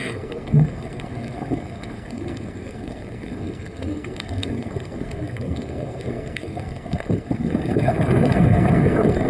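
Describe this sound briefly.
A scuba diver breathing through a regulator underwater.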